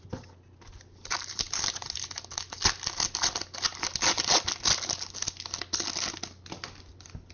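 Foil wrapper of a 2012 Elite football card pack being torn open and crinkled by hand: a dense crackling run starting just over a second in and lasting about five seconds, with a few scattered crinkles around it.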